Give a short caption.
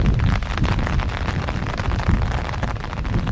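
Rain falling, heard as a dense patter of small drop ticks over a steady low rumble.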